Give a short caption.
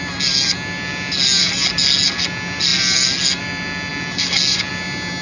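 Compet electric pet nail grinder running with a steady whine, its spinning bit filing a dog's claws in about five short spells of grinding hiss.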